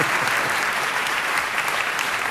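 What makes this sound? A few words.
applause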